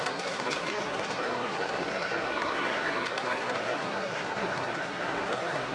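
O-gauge model of a BLS Lötschberg-Simplon electric locomotive running along the layout track, with scattered clicks of its wheels over the rail joints, over the steady hubbub of an exhibition hall. A faint steady high tone comes in about halfway through.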